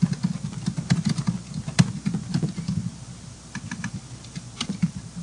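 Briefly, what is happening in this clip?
Typing on a computer keyboard in irregular flurries of key clicks, faint and picked up by a microphone set down on the lectern, so each flurry carries dull knocks under the clicks.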